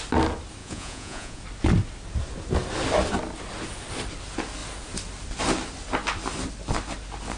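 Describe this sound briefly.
Unboxing by hand: a cardboard box and its moulded pulp packing inserts rubbed, shifted and knocked, with plastic-wrapped parts rustling. Irregular stretches of rustling are broken by a handful of sharp taps and knocks.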